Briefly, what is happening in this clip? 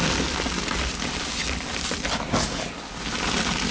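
Hands crushing and crumbling blocks of reformed gym chalk in loose chalk powder: a gritty crunching full of small crackles over a deep rumble.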